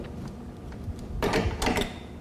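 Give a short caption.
Husky tube cutter being worked round a metal handlebar tube to cut it, giving irregular clicks and scrapes of the tool on the bar.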